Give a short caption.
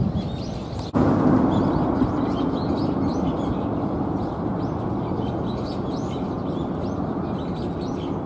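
Small birds chirping again and again over a steady background hum of street traffic.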